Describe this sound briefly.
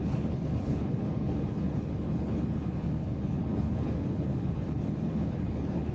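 Airliner cabin noise in the climb after takeoff: engines and rushing air heard from inside the cabin as a steady low rumble.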